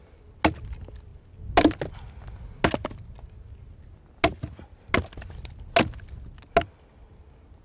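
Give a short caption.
A hatchet chopping into a dry, weathered log.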